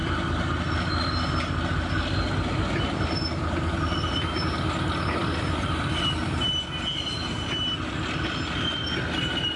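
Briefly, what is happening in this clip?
Loaded BTPN tank wagons of a freight train rolling past, with wheels clattering on the rails and short high-pitched wheel squeals coming again and again.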